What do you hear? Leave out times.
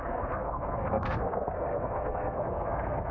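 Paddle strokes and water splashing with wind on the microphone.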